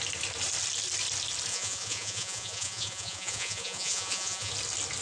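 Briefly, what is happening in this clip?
Marinated chicken pakoda pieces deep-frying in hot oil in a kadai.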